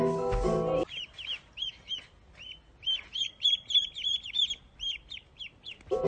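Ducklings peeping: a fast run of short, high peeps, each rising and falling in pitch, starting about half a second in and going on for about five seconds.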